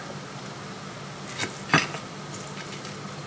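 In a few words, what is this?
handling noise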